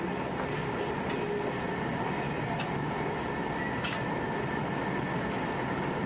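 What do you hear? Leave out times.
Cabin noise of an Aizu Railway AT700 diesel railcar running along the line: a steady rumble of engine and wheels on rail, with scattered sharp clicks.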